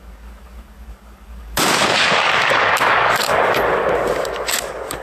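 A single rifle shot from a Tikka T3x CTR in .223 about one and a half seconds in, its sound trailing off slowly over about three seconds. Several sharp clicks follow as the bolt is worked.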